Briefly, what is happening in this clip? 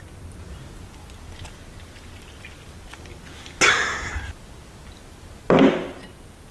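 A brief hiss and a soft knock.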